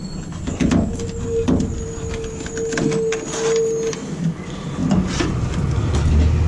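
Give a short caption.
Crinkling, tapping and rubbing as a sticky sheet of peel-and-seal butyl sound-deadening membrane is handled and pressed onto the inside of a car door.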